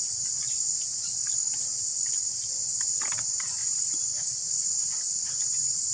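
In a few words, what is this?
insects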